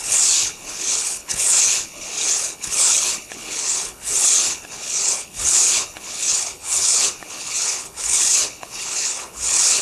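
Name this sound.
hand saw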